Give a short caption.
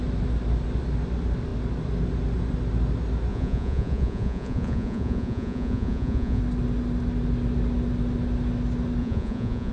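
Cabin noise of a jet airliner on final approach.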